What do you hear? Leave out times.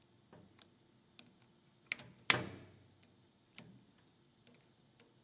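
Small pliers clicking against the metal parts of an IBM Selectric III typewriter's carriage mechanism while working at a nut.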